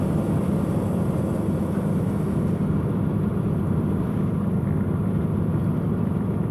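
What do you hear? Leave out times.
Steady drone of a vehicle driving along: engine hum and road noise heard from inside the cab, unchanging throughout.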